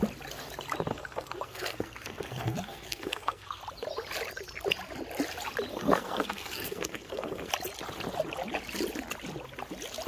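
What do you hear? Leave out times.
Paddles dipping into canal water from an inflatable kayak, with water dripping and trickling off the blades: faint, irregular small splashes.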